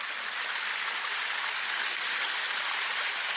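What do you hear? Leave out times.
Small stream flowing.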